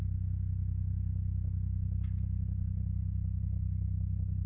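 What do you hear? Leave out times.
Narrowboat diesel engine running steadily under way.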